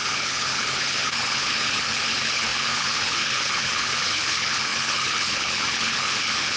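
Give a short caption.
Riding lawn mower's engine running steadily.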